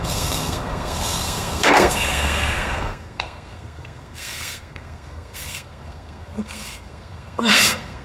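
A single loud thump about one and a half seconds in, then several short, soft breathy gasps and sighs.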